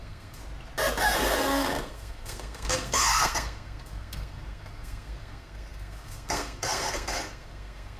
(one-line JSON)
{"title": "yard window - winter night, rain", "date": "2013-12-27 00:10:00", "latitude": "46.56", "longitude": "15.65", "altitude": "285", "timezone": "Europe/Ljubljana"}